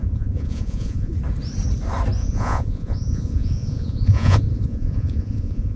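Small kittens hissing in short breathy bursts. Around the middle comes a quick run of about five high, short chirps, and about four and a half seconds in there is one sharper, louder burst.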